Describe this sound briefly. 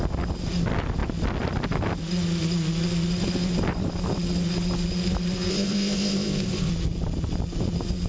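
Multicopter electric motors and propellers buzzing steadily in flight, heard from the camera mounted on the copter, with wind rushing over the microphone.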